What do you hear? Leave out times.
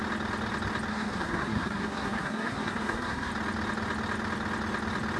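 Scania 143 500 truck's V8 diesel engine idling steadily.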